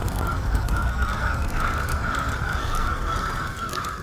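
A harsh, crow-like cawing call, drawn out for about four seconds, with faint crackling clicks under it.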